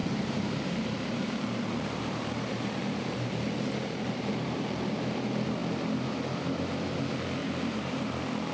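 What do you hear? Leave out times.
Several quarter midget race cars' small single-cylinder Honda 160-class engines running together at racing speed, a continuous layered engine buzz inside a large hall.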